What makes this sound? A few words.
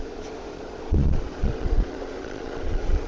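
wind noise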